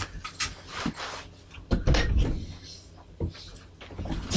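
Scattered light knocks and clicks, with a louder dull thump about two seconds in and a sharp click near the end.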